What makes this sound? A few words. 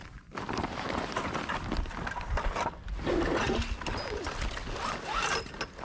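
sail cloth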